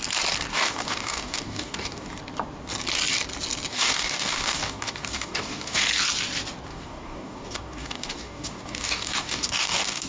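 Foil wrappers of Panini Optic football card packs being torn open and crinkled by hand, in several short bursts.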